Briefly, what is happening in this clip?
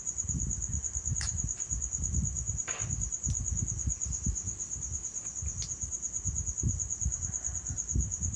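A cricket trilling without a break, one high, steady, rapidly pulsing tone, over a low rumble.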